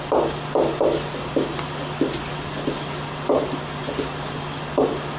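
Marker writing on a whiteboard: about eight short, uneven taps and strokes of the tip against the board as a word is written by hand.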